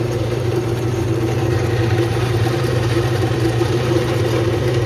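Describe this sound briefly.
Drill press motor running with a steady hum.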